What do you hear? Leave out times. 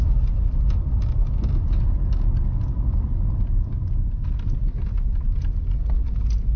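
Steady low rumble of a car driving slowly on an unpaved dirt road, heard from inside the cabin, with frequent small clicks and rattles from the tyres on the rough surface.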